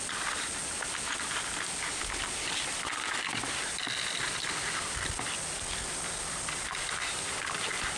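Hands handling a foam RC airplane while fitting its battery and plug: scattered small clicks, taps and rustles, busiest a few seconds in.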